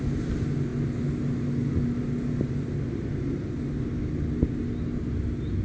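Cable car cabin moving out through its station, heard from inside the cabin: a steady low mechanical hum from the drive and running cable, with two small clicks, about two and four and a half seconds in.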